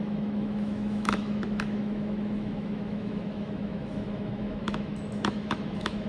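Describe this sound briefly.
Steady low machine hum from the robotic work cell.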